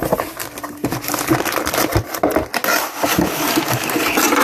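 Cardboard model kit box being opened at its end flap and handled, with crinkling and rustling of packaging and small irregular clicks and scrapes. A louder burst of rustling comes near the end.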